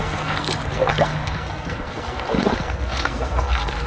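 Double-bladed kayak paddle strokes from an inflatable kayak: the blades dip into the canal water and lift out dripping, with a splash about once a second. Under them runs a steady low rumble of distant road traffic.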